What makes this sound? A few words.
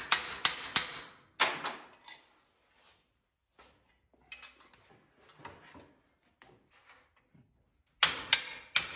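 hammer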